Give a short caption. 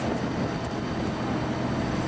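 Steady outdoor background noise, like road traffic.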